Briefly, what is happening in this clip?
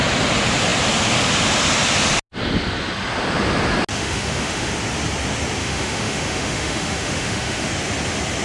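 Waterfall rushing: Blakiston Falls pouring through a rock gorge, a steady dense noise of falling water.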